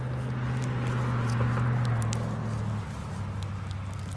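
A low engine hum that grows louder toward the middle and drops in pitch about three seconds in, with a few light clicks over it.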